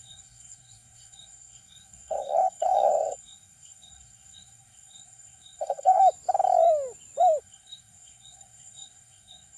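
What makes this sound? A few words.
dove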